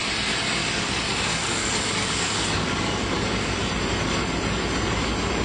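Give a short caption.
Toilet roll and kitchen towel converting line running.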